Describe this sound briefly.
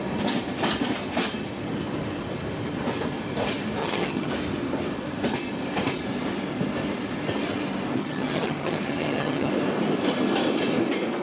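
Passenger train running along the track: a steady rumble with the wheels clattering in irregular clicks over rail joints.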